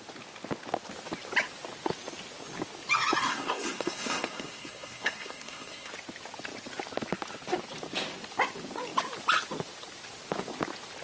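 A pack of dogs eating together from a shared trough: irregular chewing, lapping and sharp clicks of teeth on food. One dog gives a brief high-pitched cry about three seconds in.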